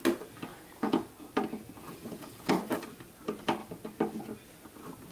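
Thin sheet-metal lid of a steel ammo spam can clicking and ticking in irregular sharp strokes, several seconds apart at most, as it is worked by hand to break it loose and peel it open.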